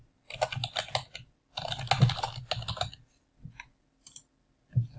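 Typing on a computer keyboard: three quick runs of keystrokes, then a few separate key taps near the end.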